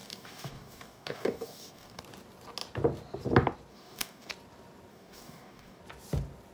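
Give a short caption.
A silicone mold liner being peeled off a loaf of soap: soft rustling and peeling with scattered taps and knocks.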